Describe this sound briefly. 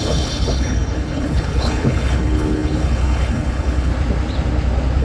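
Diesel switcher locomotive engine rumbling as it pulls passenger coaches slowly along, growing gradually louder as it approaches.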